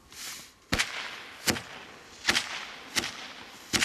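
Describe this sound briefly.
Crackling pops from a burning firecracker fuse.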